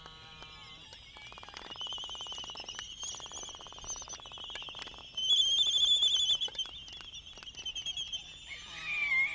United States Minor Outlying Islands - Laysan albatross dancing ...
Laysan albatross dancing ... Sand Island ... Midway Atoll ... open lavalier on mini tripod ...